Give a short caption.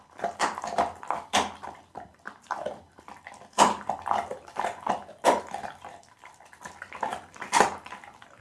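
Pit bull chewing boiled loach close to the microphone with its mouth open: irregular chews.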